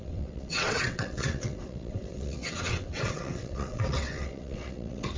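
Silicone spatula scraping and stirring thick mashed purple yam in a nonstick pan: a faint, irregular series of short scraping strokes.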